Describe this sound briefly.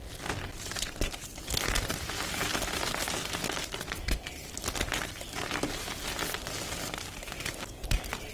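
Hands crumbling and squeezing chunks of green reformed gym chalk in loose powder: dry, crunchy crackling throughout, with sharp cracks as pieces snap.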